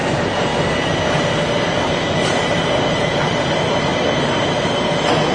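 Fire engine's powered ladder rack motor running steadily as the rack lowers its ladders down the side of the truck, a constant mechanical whine over a rumbling hum.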